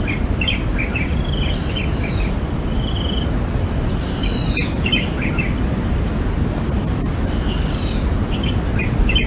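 Forest ambience: a steady, high-pitched chorus of insects, with a bird calling several times, each call a downward-sweeping note followed by a quick run of short notes, over a low background rumble.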